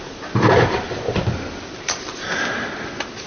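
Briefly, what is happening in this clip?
Packaging being handled: a cardboard box and a paper sleeve rustling and sliding.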